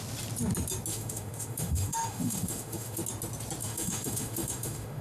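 A wire balloon whisk stirring thick cake batter in a glass bowl: faint, irregular clicks and taps of the wires against the glass, with a few soft knocks.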